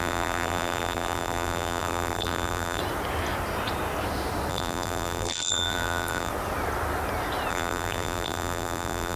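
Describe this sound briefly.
A bird calling outdoors.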